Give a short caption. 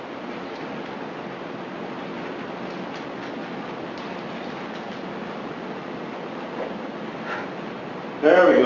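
Steady hiss of classroom room tone carried over a video-conference audio link, with a couple of faint knocks.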